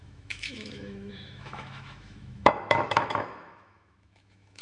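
An egg knocked on the rim of a ceramic bowl and broken open: one sharp knock about two and a half seconds in, then a quick run of shell cracks and clinks.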